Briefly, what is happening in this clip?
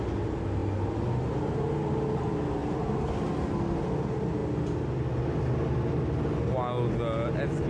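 Mercedes-Benz Citaro city bus's OM906hLA diesel engine running under way, heard from inside the passenger cabin.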